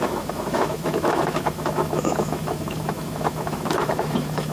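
Small metal tweezers picking and scraping at the parts of an open wristwatch: faint irregular ticks and scratches, with a sharper click about four seconds in.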